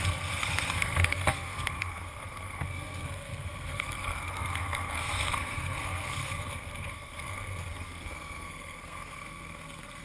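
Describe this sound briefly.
Honda CRF dirt bike's single-cylinder four-stroke engine running as it is ridden over bare rock, the throttle rising and easing off, with wind on the microphone and occasional sharp knocks.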